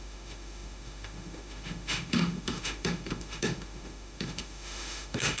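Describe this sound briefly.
Scattered sharp clicks and taps of a screwdriver and small metal parts handled against a plastic case on a workbench, as wire terminals are screwed down.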